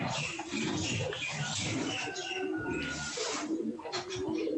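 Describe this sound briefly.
Pigeons cooing in the background, repeated low soft calls throughout, with several brief noisy sounds in between.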